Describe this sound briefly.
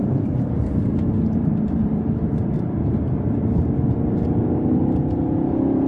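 The 2023 Camaro SS 1LE's naturally aspirated 6.2-litre V8 at speed on track, heard from inside the cabin. The engine note falls as the car slows for a corner.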